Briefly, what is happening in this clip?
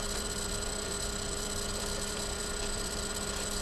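Steady electrical hum: several fixed tones over an even noise floor, unchanging throughout, with a few faint clicks now and then.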